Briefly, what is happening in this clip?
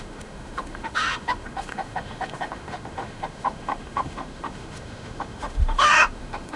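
Chicken clucking.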